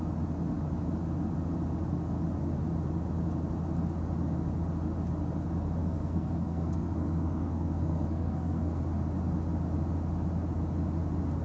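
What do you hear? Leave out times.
Steady low drone of a Boeing 737-800 in flight, its CFM56-7B turbofan engines and the airflow over the fuselage heard from inside the cabin. It holds even, with no change in pitch or level.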